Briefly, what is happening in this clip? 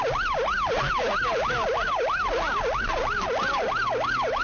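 Emergency vehicle siren in rapid yelp mode.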